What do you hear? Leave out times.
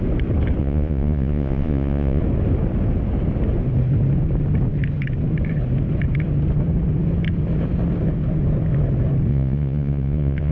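Snowboard base sliding over packed snow, with wind on the action camera's microphone: a steady low rumble.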